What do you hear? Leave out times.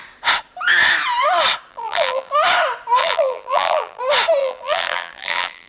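Infant crying.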